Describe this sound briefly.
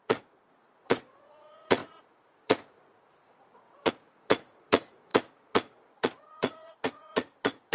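A small sledgehammer striking an old handsaw's steel blade laid flat on a wooden workbench, hammering out its bends to flatten the plate. It starts with a few spaced blows.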